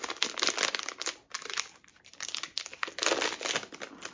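Crinkling of a Tokidoki blind bag being handled and torn open by hand, in irregular bursts with brief lulls about one and a half and two seconds in.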